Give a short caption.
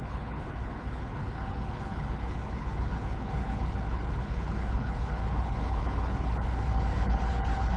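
Aurizon ACD-class diesel-electric freight locomotive approaching at low speed: a steady low engine rumble with a thin, level whine above it, growing gradually louder.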